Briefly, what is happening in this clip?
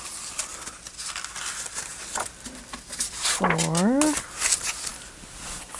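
Folded paper pages and card stock being handled, shuffled and tapped together: repeated rustling and sharp paper clicks and scrapes, with two short murmured syllables from the person working.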